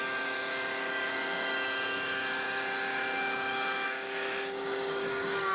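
Table-mounted router with a carbide bit spinning free with nothing being cut, a steady whine of several tones. Near the end its pitch starts to fall as the motor winds down.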